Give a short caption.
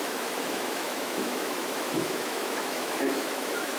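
Steady faint hiss of room tone.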